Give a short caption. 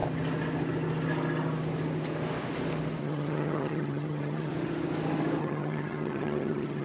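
A steady low engine drone made of several held tones that shift slightly in pitch.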